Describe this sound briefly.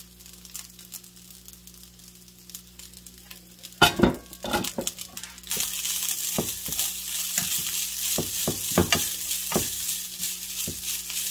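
Lemon rice sizzling in a frying pan while a black slotted spoon stirs and scrapes it, with repeated knocks of the spoon against the pan.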